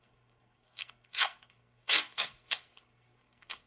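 Packaging being opened by hand: about six short, sharp rasps spread over three seconds.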